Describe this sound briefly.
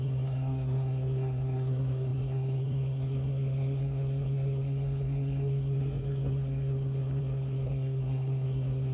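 Rally car's engine, heard from inside the cabin, running at fairly steady revs while the car drives.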